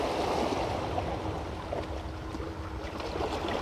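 Small sea waves washing and splashing against the rocks of a stone breakwater, with wind noise on the microphone. A faint steady hum sits under it for the first couple of seconds.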